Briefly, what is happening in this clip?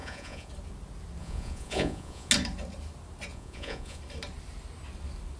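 Adjustable wrench turning a thread tap into a stud hole in an aluminium engine case: faint, scattered metal clicks, about five in all.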